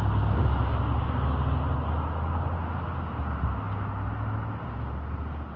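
Road traffic: a passing vehicle's low engine rumble and tyre noise, loudest at first and fading away toward the end.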